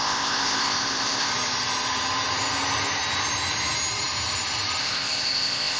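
Boeing CH-47 Chinook tandem-rotor helicopter running on the ground with its rotors turning: a steady high turbine whine over a loud, even rushing noise.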